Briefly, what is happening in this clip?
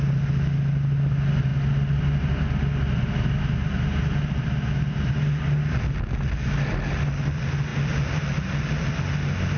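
Wolf Pitts Pro aerobatic biplane's engine and three-blade propeller running steadily, with small shifts in pitch as it manoeuvres. Wind rushes over the microphone of a camera mounted outside on the wing.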